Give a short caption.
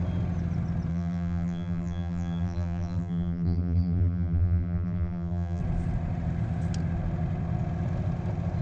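Small boat's outboard motor running steadily at an even pitch, with a few faint clicks over it.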